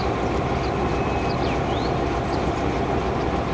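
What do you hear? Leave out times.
A vintage DF class diesel locomotive idling steadily while standing, a constant low rumble with a faint steady hum over it.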